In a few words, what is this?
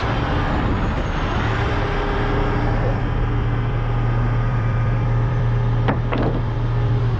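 truck engine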